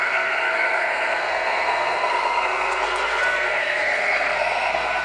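Tamiya Scania R470 radio-controlled model truck's sound unit playing a steady simulated diesel engine through its small speaker.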